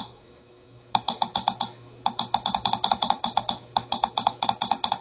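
Computer mouse scroll wheel ticking in quick runs of clicks, about ten a second, with short pauses between the runs.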